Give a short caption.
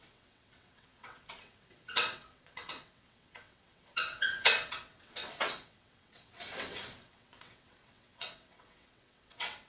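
A rubber cover being worked by hand onto the painted metal front end of a Snapper rear-engine riding mower: scattered short squeaks and clicks as the rubber is stretched and slips on the metal.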